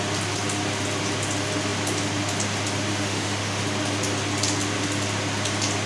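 Steady background noise: a constant low hum under an even hiss, with faint scattered ticks.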